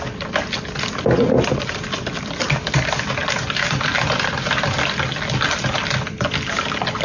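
Hand balloon whisk beating milk into runny muffin batter in a bowl: rapid clicking and tapping of the wires against the bowl with liquid sloshing. One louder brief knock a little under one and a half seconds in.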